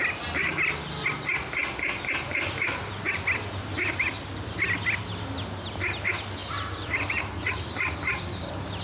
a duck with thirteen ducklings walking them around the courtyard of an order. quacking with each other constantly.